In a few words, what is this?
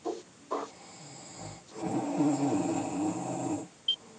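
marker pen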